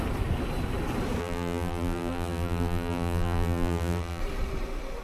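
Wind rushing over the camera microphone and tyre noise from a mountain e-bike rolling fast along a wet lane. Near the end the rush eases and a steady whine comes in.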